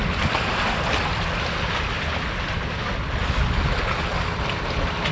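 Wind buffeting the microphone, a steady rushing rumble with no break, over open-water ambience.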